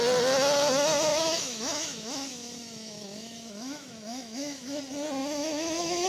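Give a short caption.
Kyosho Mad Armour RC monster truck's small engine buzzing at a steady high pitch.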